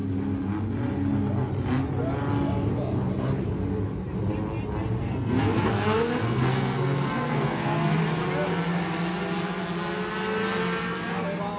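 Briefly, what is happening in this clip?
A pack of dirt-track race cars running at racing speed during a heat race.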